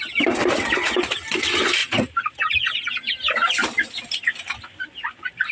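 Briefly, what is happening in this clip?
A flock of free-range hens clucking and calling all at once in short, overlapping notes while they scratch and peck.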